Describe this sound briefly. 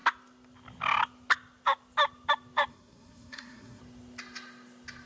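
Hen wild turkey calling. It gives a few loud, drawn-out yelps.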